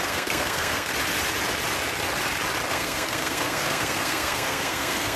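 A long string of red paper firecrackers going off in a loud, rapid, continuous crackle that fades out near the end.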